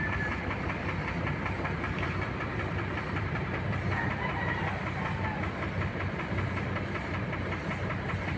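Siphon-cup paint spray gun hissing steadily as it sprays the truck's front, over the steady running of an air compressor.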